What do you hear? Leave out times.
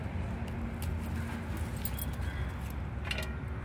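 Hands picking green beans off the plant: scattered clicks and rustles of leaves and pods, with bangles on the wrist clinking, over a steady low rumble.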